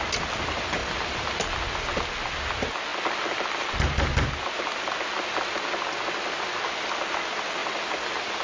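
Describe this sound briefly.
Rain falling steadily.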